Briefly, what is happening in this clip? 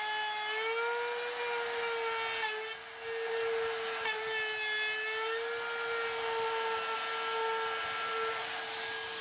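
DeWalt compact router running at full speed while trimming the edge of a plywood frame, its whine dipping slightly a few times as it cuts.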